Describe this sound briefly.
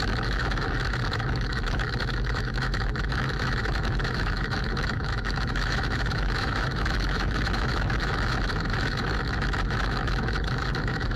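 Steady, loud rolling noise of an IO Hawk Legend electric scooter riding over a gravel forest path, the tyre rumble and rattle picked up by a camera mounted low beside the wheel.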